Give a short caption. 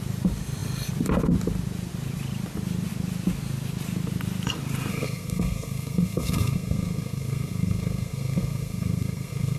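Domestic cat purring steadily as it rubs its cheek and chin against a hand.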